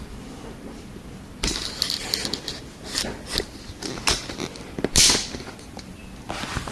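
Handling noise from hands on a diamond painting canvas and its resin drills: light rustling and scattered clicks starting about a second in, with one sharp click the loudest about two-thirds through.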